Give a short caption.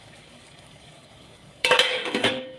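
Cookware sounds from an aluminium pot of frying minced meat: a few short scrapes and clicks.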